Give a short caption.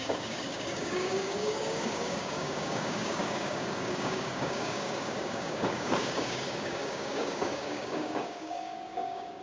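Keihan Ishiyama-Sakamoto Line electric train pulling away from a station, its motor whine rising in pitch, with a few clanks.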